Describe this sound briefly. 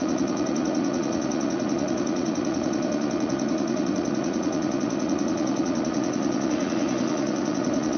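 An MH80-C1000 electric air compressor under a 113-series train car runs steadily. It is a motor-driven two-cylinder piston compressor, running with a rhythmic knocking hum as it charges the train's air supply.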